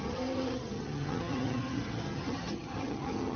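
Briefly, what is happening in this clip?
Petrol string trimmer running.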